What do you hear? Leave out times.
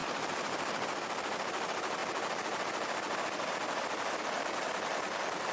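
Fiber laser engraving a Glock 19 slide: a steady, dense crackle of rapid pulses as the beam ablates the metal.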